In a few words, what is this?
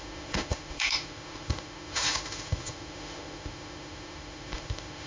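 touchscreen taps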